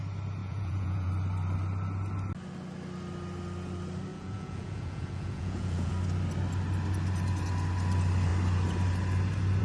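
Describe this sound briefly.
Heavy diesel engine of earthmoving machinery running steadily with a deep, continuous drone.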